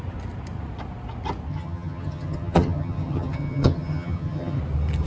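Passenger van's door latch being worked open, with a sharp click about two seconds in and a smaller one about a second later, over a steady low rumble of passing road traffic.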